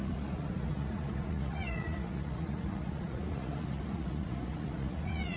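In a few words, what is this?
cat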